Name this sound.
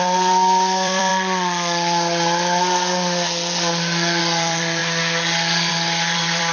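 air cleaning gun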